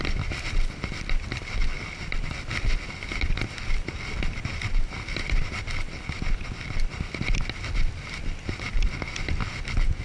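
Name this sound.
footsteps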